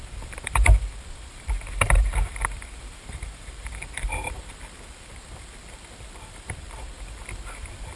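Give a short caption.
Wind rumble and handling noise on a quadcopter's GoPro microphone as the landed craft, propellers stopped, is picked up and carried.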